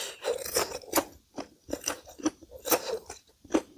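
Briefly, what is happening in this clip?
Close-up chewing and crunching of crisp food, many small crunches in a row.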